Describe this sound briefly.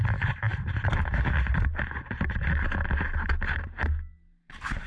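Camera handling noise as the camera is moved and set down.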